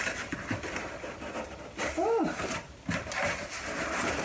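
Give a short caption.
Cardboard box flaps scraping, creaking and rustling in short bursts as a stuck shipping box is pried open.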